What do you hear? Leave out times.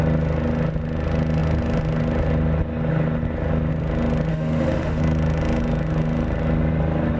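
Ship's engines running at a steady drone, a deep hum with a slight regular throb, heard from the open deck over the rush of wind and water.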